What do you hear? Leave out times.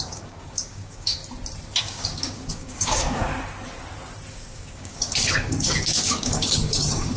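Water running from a gooseneck tap into a stainless-steel scrub sink, splashing unevenly and rising and falling in loudness as hands and forearms are rinsed under the stream.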